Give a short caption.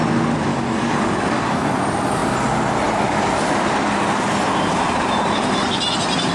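Street traffic.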